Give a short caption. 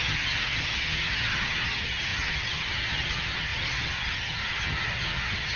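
Steady outdoor night ambience: an even high-pitched hiss over a low rumble, with no distinct events.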